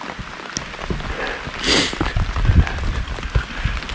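A person moving about on wet ground and wood chips, with handling noise from the camera: scattered light knocks and rustles, with a brief louder rustle about two seconds in.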